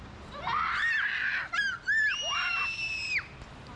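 Young children shrieking at play: a few short high squeals rising and falling, then one long held high scream lasting over a second.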